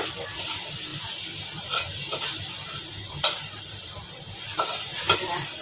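A chopped red and green chili mixture sizzling in a hot metal wok while a metal spatula stirs and scrapes it, with several sharp clinks of the spatula against the wok.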